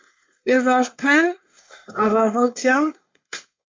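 A woman speaking Armenian in two short phrases, with one short click near the end.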